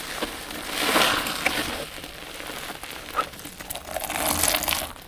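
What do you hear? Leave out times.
Large foam sponges soaked in soapy detergent water squeezed and kneaded by hand, over and over.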